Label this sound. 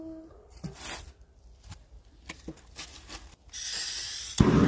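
gas torch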